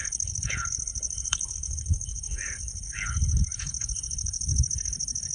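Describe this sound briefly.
Outdoor hillside ambience.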